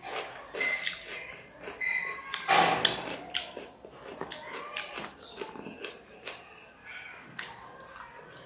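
A person eating rice by hand, with chewing and smacking mouth sounds. The smacks are loudest about two and a half seconds in and get fainter in the second half. The fingers mixing rice on the plate add small clicks.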